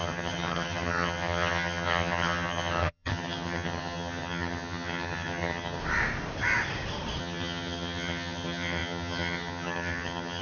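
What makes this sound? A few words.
crow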